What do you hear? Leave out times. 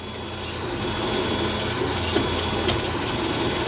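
OO gauge model locomotive, a Hornby Terrier, running on the layout with its small electric motor humming.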